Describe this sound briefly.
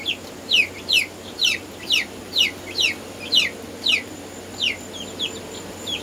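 Black Marans chickens peeping.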